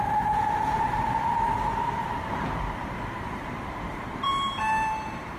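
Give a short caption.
A rubber-tyred Sapporo Subway Namboku Line train pulling away.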